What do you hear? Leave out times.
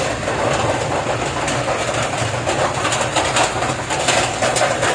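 Pigeons cooing in the background over steady room noise.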